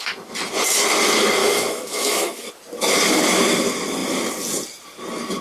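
Taped-together wooden staves being rolled up into a segmented cylinder on a bench: the strips knock and rub against each other as the segments close. It comes in two spells of about two seconds each, with a sharp knock at the start of the first.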